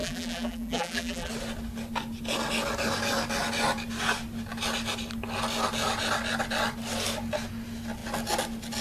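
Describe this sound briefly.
Fingers rubbing and scraping fabric covering against a balsa wood frame, in scratchy strokes that come and go. A faint steady hum sits underneath.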